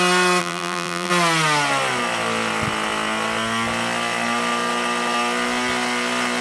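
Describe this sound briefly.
1964 O.S. Max-S 30 R/C model glow engine with an OS-703 muffler, swinging a 10x5 propeller.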